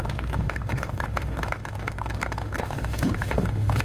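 Scattered applause from a small group: a few people clapping irregularly, over a steady low rumble.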